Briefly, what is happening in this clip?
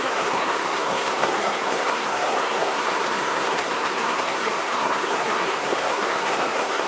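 Small waterfall splashing over rocks into a shallow pool: a steady, unbroken rush of falling and bubbling water.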